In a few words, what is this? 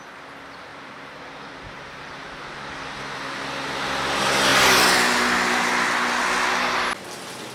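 vehicle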